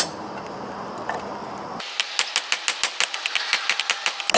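Hand hammer striking a red-hot piece of leaf-spring steel on a small steel block anvil. A single clink comes just after the start, then from about two seconds in a quick run of sharp metallic blows, about six a second, ending in one heavier blow.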